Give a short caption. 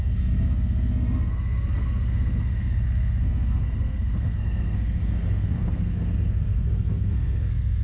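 Harley-Davidson Road King Special's V-twin engine running steadily while riding along, a continuous low rumble with a haze of road and wind noise above it.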